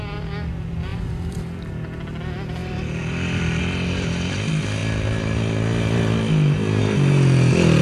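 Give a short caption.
Small dirt bike engine revving up and down as it is ridden around a motocross track, growing louder as the bike comes toward the camera.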